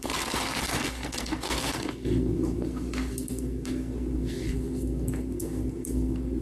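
Baby wipe being pulled from its plastic packet, with crinkling and rustling for about the first two seconds. After that come a few faint rubbing sounds as the wipe cleans the bisque.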